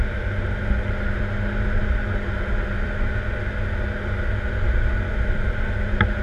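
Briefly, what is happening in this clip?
Caterpillar 140M2 motor grader's diesel engine running steadily, heard from inside the cab while the machine grades dirt. Occasional knocks and bumps come through the rumble.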